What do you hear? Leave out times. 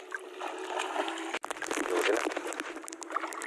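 Water sloshing and splashing.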